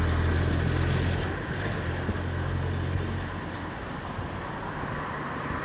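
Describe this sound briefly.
City street traffic.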